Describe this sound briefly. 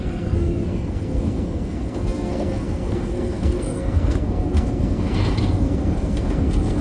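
Museum tram running on its rails.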